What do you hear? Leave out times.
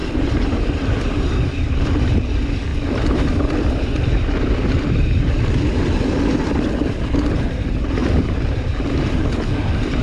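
Mountain bike descending a dirt trail, heard through a GoPro Hero 9's microphone: steady wind rush buffeting the mic over a continuous low rumble of tyres and bike rattle.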